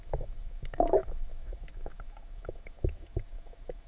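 Muffled underwater sound heard through a submerged camera: a steady low rumble with scattered faint clicks and a brief watery gurgle about a second in.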